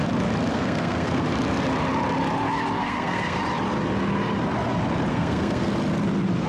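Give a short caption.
A field of V8 enduro cars running laps together on a short oval track. Many engines blend into one continuous loud drone, and their notes rise and fall as cars go by.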